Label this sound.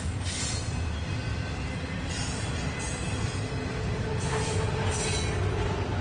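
freight train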